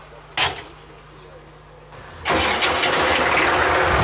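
A tractor cab door slams shut about half a second in. About two seconds later the tractor's air-cooled engine starts and keeps running.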